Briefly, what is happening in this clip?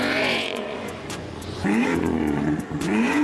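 Performance car engines revving as the cars drive off.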